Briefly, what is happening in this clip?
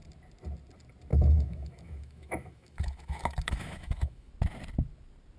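Kayak paddling heard from the boat.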